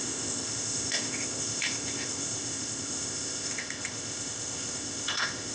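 Small clicks of wires and tools being handled at a soldering bench: one about a second in, another just under two seconds in, and a double click near the end, over a steady hiss and a low hum.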